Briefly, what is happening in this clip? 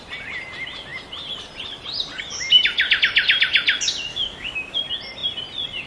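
Songbirds singing.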